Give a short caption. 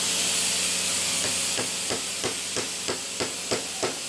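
Hammer tapping a steel dust cap onto a disc harrow hub.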